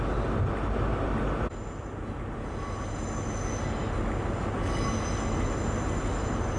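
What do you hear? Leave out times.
Train wheels squealing against the rails as a train runs through the station: several high, steady squeals that come and go over the rumble of the train.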